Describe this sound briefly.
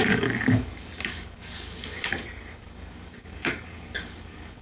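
A few sharp taps and scratches on cardboard, spaced out irregularly.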